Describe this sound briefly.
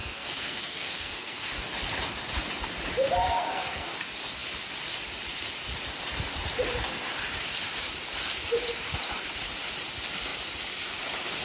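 Sheep in a grazing flock bleating.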